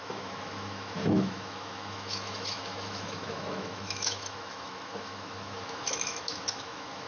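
Kitchen handling sounds at a pan of pasta in boiling water: one sharp knock about a second in, then a few light clinks and taps over a steady low hum.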